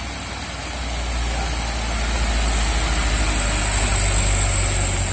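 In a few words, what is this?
truck engine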